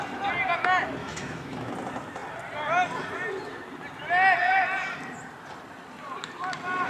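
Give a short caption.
Distant voices shouting and calling out across an open soccer field, in several bursts.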